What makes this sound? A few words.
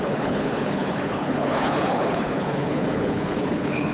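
monorail train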